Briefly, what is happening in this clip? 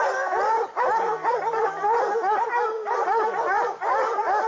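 A pack of hunting hounds baying and barking without a break, many voices overlapping. This is the steady chop of hounds that have a bear treed.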